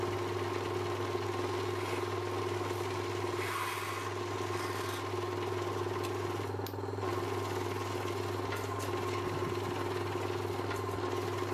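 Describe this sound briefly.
Electric lathe running steadily: a constant motor hum with no change in speed.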